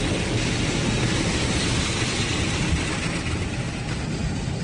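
Automatic car wash heard from inside the car: water and soapy foam spraying and drumming on the windshield, windows and body over a low rumble of the wash machinery, a steady dense noise.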